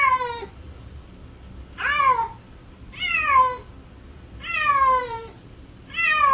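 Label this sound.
cat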